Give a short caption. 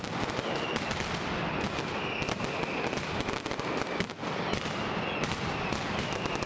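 Mascletà firecrackers going off in a dense, unbroken rattle of rapid bangs, loud and steady throughout.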